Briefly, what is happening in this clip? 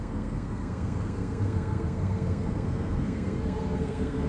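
Steady low rumble and hum inside an electric train carriage.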